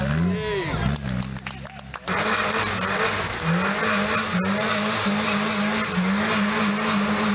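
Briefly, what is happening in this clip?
Car engine held at high revs as a trial car works its way up a muddy slope.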